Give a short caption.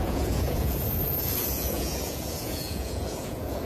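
Freight train of autorack cars rolling past at close range: a steady rumble and clatter of steel wheels on the rail.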